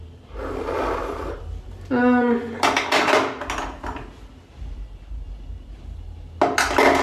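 Plastic lip gloss tubes and other makeup packaging clicking and clinking as they are picked up and handled, in a few short clusters, the loudest near the end.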